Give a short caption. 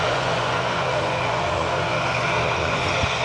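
Socata TB-20 Trinidad's propeller and six-cylinder Lycoming engine on the takeoff run, a loud steady drone.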